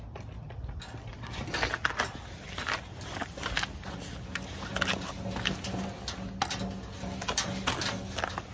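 Steel barbecue pit being assembled: irregular clicks, taps and rattles of hardware and tools on the metal frame, with a low steady hum joining in about halfway.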